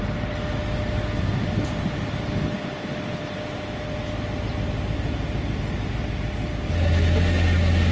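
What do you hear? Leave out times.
Trenitalia Minuetto multiple unit moving close by along the platform.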